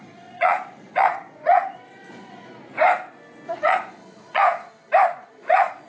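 American Staffordshire terrier puppy barking: about ten short, sharp barks, roughly two a second, with a pause of about a second near the middle.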